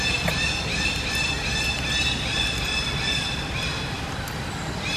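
Rapidly repeated high-pitched animal calls, a short note two or three times a second that drops away briefly and comes back more strongly near the end, over a steady low rumble.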